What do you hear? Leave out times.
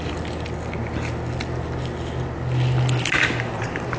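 Boiled lobster claw shell crackling and clicking as it is picked apart by hand.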